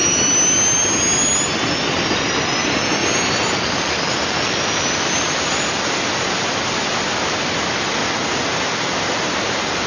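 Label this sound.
gas turbine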